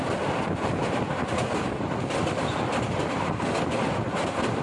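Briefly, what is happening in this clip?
Falaknuma Express passenger train running along the line, heard on board: a steady rumble and rattle of the coach on the rails.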